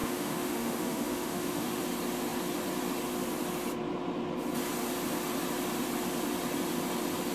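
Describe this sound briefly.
Airbrush hissing as it sprays paint onto a small diecast truck body.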